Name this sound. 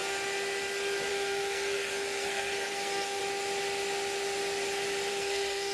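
router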